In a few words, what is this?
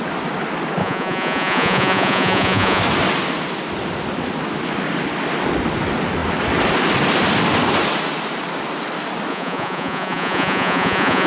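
waves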